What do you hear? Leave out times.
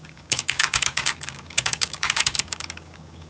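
Typing on a Razer DeathStalker V2 Pro low-profile keyboard with linear red optical switches: quick runs of keystrokes in bursts.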